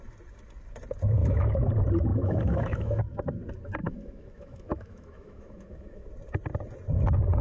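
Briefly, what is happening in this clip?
Underwater, a scuba diver's regulator breathing.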